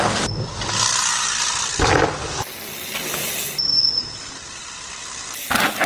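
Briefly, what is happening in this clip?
Mountain bikes riding past close by on a dirt trail in several quick cuts: a rushing tyre-on-dirt noise that swells as each rider nears, with a clattering knock at each pass.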